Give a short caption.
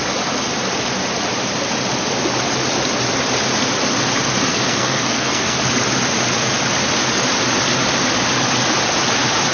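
A small rocky stream rushing steadily through a narrow channel between boulders and spilling over small drops.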